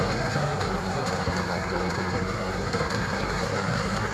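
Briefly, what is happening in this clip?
Mahindra 275 DI XP tractor's three-cylinder diesel engine running steadily under load, driving a 36-blade rotavator tilling soil. The engine note holds steady and grows slightly quieter as the tractor moves away.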